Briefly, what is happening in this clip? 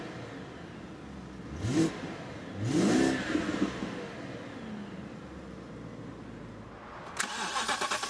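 2008 BMW 550i's 4.8-litre V8 revved in short blips from idle, each rising quickly and falling back to idle. Two blips are heard from inside the cabin.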